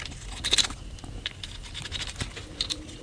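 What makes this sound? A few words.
nuts on studs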